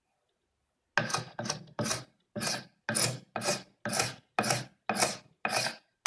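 Hand glue scraper pushed in quick strokes across the face of a glued-up wooden panel, shaving off dried glue: about two scraping strokes a second, starting a little over a second in.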